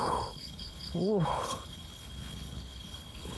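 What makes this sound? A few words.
cat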